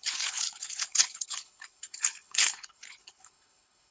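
Plastic Maggi instant-noodle packet crinkling as it is handled: a run of irregular crackles with a couple of sharper snaps, dying away about three and a half seconds in.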